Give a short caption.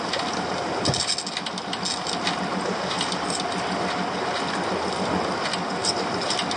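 A small boat's outboard motor running steadily under wind and water noise.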